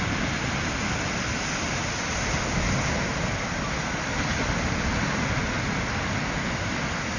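Steady surf: small waves breaking and washing up a sandy beach, with an irregular low wind rumble on the phone's microphone.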